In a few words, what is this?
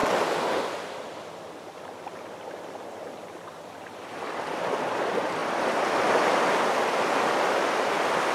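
ocean waves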